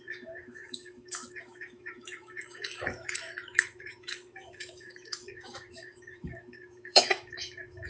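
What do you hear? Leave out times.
Children eating with their hands: many small irregular clicks and smacks of chewing and of fingers working rice on the plates, over a steady hum.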